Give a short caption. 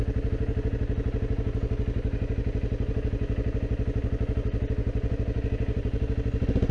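Motorcycle engine running steadily under way.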